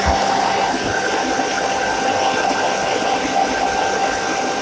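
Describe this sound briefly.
Hairdryer running steadily on a low setting, a constant whir with a faint hum.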